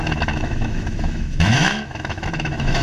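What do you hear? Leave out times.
Porsche Cayman GTS exhaust under hard acceleration, the engine note climbing through each gear and dropping sharply at every upshift, about eight shifts in all.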